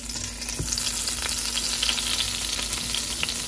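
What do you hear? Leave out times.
Thick, chilli-masala-coated slices of large eggplant sizzling in hot oil in a nonstick frying pan.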